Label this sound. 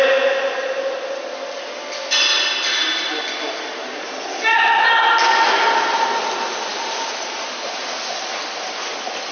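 voice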